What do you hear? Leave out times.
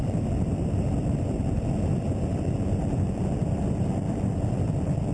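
Gyrocopter in cruise flight: the steady, loud drone of its engine and pusher propeller mixed with rushing air.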